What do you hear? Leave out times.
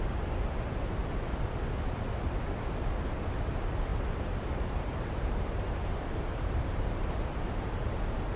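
Waterfall: falling water rushing steadily, an even, unbroken noise that is strongest in the low end.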